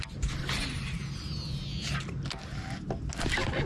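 Cast with a baitcasting reel: a sharp click, then the spool's faint high whirr falling in pitch as line pays out, and another sharp click a moment later. A steady low hum runs underneath.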